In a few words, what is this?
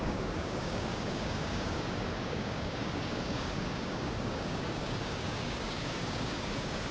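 rapids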